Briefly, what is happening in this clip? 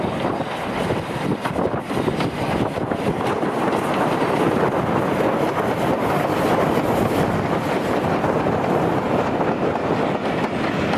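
Steam train running past.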